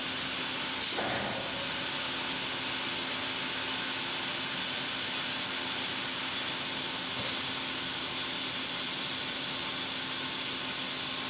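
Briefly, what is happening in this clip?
Steam hissing from thermocol (expanded polystyrene) moulding machinery, over the steady hum of the plant running.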